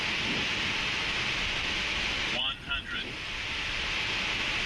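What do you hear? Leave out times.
Steady rushing air noise on a Boeing 777 flight deck on short final.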